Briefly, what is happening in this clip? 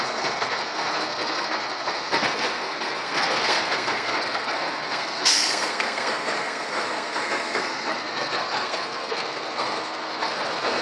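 Steady drone of a vehicle on the move, heard from inside its cab: engine, tyre and wind noise.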